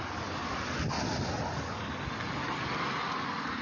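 Street traffic: a car driving along the road, a steady low road noise, with a brief louder low rumble about a second in.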